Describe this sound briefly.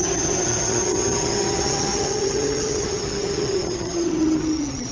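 Racing motorcycle engine running hard on board, over a rush of wind noise. Its note climbs slowly and steadily while the bike is leaned over through a long corner.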